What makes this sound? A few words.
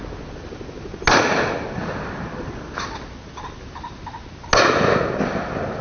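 shotgun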